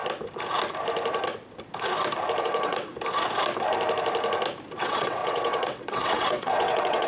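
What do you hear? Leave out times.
Western Electric 302 rotary dial being turned and let go digit by digit, each digit a burst of clicking as the dial runs back.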